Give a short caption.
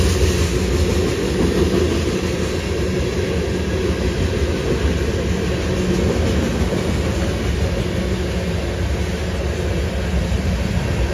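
Freight train rolling past on the track, a steady, loud noise of wheels and cars with no pauses.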